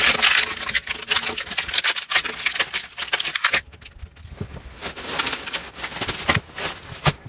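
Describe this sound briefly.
Hand-work noises during a toilet install: scattered metallic clicks and knocks as a wrench works the old closet bolts at the floor flange.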